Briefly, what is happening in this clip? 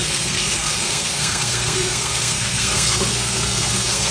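Kitchen tap running steadily into the sink.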